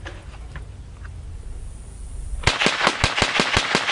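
ATI GSG-16 .22 LR semi-automatic carbine firing a rapid string of about ten shots, roughly six a second, starting a little past halfway and stopping near the end. A few faint clicks come before the shots.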